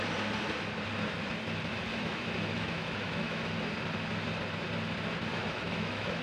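Petrol-engine air compressor running steadily, with the hiss of compressed air from a gravity-feed paint spray gun.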